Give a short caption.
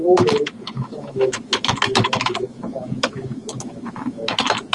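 Computer keyboard typing: quick runs of keystrokes with brief pauses.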